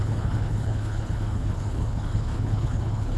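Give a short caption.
Steady low outdoor rumble with no distinct events, the ambient sound track of footage filmed outdoors over a frozen river.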